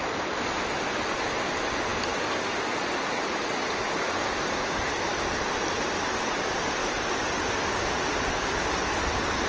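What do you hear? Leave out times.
Shallow, rocky river running over stones in small rapids: a steady, unbroken rush of water.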